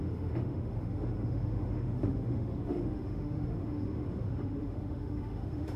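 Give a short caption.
Passenger train running at speed, heard from an open carriage doorway.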